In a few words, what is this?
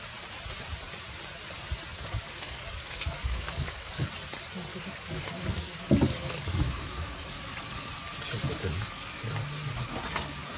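insect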